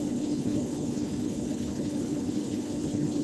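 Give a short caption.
Impact pulverizer (hammer mill) for turmeric running with a steady, even hum.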